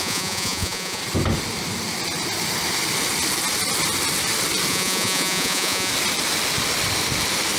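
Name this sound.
rain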